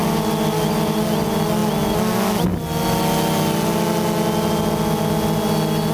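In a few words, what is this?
drone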